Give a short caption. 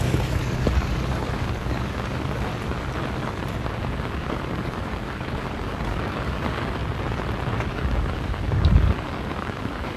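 Steady rain falling, with many separate drops heard striking surfaces.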